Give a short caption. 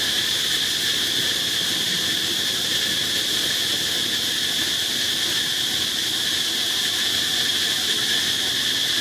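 Steady insect chorus, an unbroken high-pitched drone that holds the same pitch and level, with a fainter lower tone beneath it.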